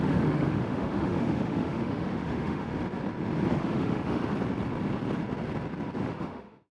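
Ducati Multistrada 1200S's 1200 cc twin running at a steady cruising speed, mixed with wind rush on the helmet-mounted microphone. The sound fades out quickly near the end.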